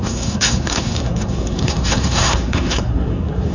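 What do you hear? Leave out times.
Thin plastic film cards and their paper sleeve being handled.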